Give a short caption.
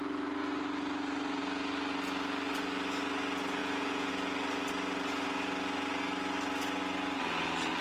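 Heavy equipment engine running steadily at a constant speed with a strong, even hum.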